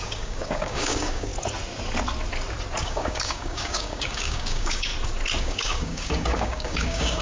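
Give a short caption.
Two people eating rice and dal with their hands: close chewing and wet mouth sounds, with many small clicks and the squish of fingers working rice into dal on steel plates.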